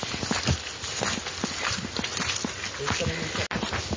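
Footsteps of people walking on a wet, muddy forest trail strewn with leaves and roots: an uneven run of soft steps.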